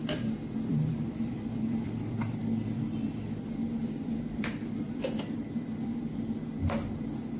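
A handful of short, sharp clicks from kitchen utensils touching a stainless steel mixing bowl, the loudest near the end, over a steady low hum.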